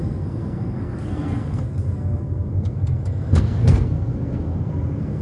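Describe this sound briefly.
Road noise of a car being driven, heard from inside the cabin: a steady low rumble from tyres and engine.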